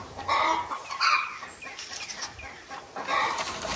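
Chickens clucking faintly a few times.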